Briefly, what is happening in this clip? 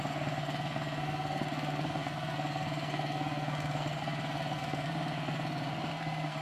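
1951 Vincent Comet's 500cc single-cylinder engine idling.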